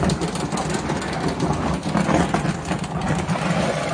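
A motor vehicle engine idling steadily, with small irregular knocks and scuffs over it.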